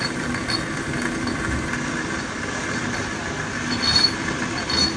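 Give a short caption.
Metal lathe running while cutting threads on a steel tractor hitch hook, a steady machine noise with short high-pitched squeaks coming and going.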